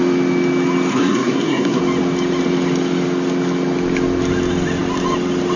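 Boat motor running steadily at low trolling speed, an even pitched hum. A single sharp click right at the start.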